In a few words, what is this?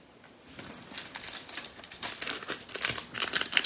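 card pack wrapper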